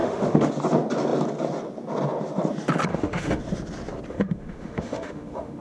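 Rustling and scattered light knocks of handling close to the microphone, with a cluster of sharper clicks about halfway through.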